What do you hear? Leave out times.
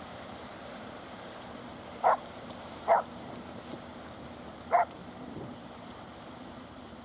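Wind noise on the microphone over the sea at the shoreline, with a faint low steady drone.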